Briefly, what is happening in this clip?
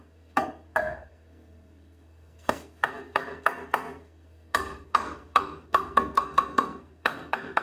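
Rubber mallet striking the wooden rails of a rocking chair frame to knock the glued joints apart.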